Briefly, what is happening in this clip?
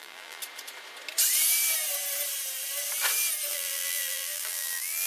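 Plasma cutter cutting steel plate.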